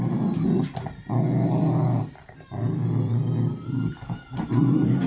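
Dogs growling in play during a tug-of-war over a rope toy: low, rough growls in about four bouts of a second or so each, with short breaks between.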